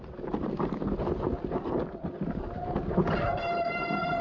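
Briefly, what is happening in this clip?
Mountain bike riding downhill through brush.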